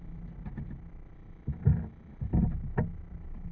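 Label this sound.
van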